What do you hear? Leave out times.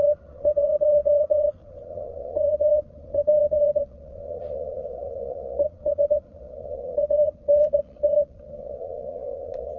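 Morse code (CW) signal from an ICOM IC-705 transceiver tuned to 28.056 MHz: a single steady mid-pitched beep keyed on and off in quick dots and dashes, the other station's transmission being copied. Patches of band-noise hiss fill the gaps between characters.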